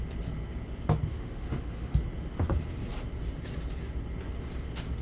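Paper sheets and painted card swatches being handled and shifted on a tabletop: a few short taps and paper sounds over a low steady room hum.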